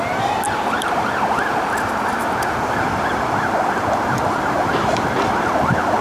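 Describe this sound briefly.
Diesel locomotive approaching, its engine drone growing steadily louder throughout, with a sustained rapid flutter in the mid-range.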